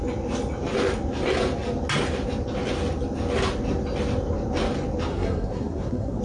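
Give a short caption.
Mouth sounds of eating, chewing and smacking on fried fritters and noodles, as a scattering of short clicks.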